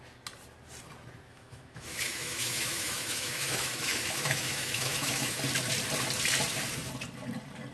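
Kitchen tap running, with water splashing over hands as avocado is rinsed off them. It comes on about one and a half seconds in and is turned off about six and a half seconds in.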